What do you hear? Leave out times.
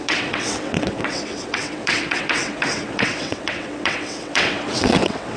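Chalk tapping and scratching on a chalkboard as a formula is written out.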